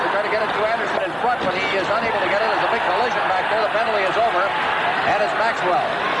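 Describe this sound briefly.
Male TV commentator talking over the steady noise of an arena crowd, with a few short knocks from sticks and puck on the ice and boards.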